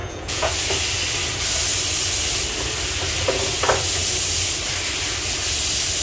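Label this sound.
hiss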